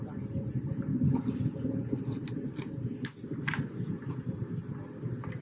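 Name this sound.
insect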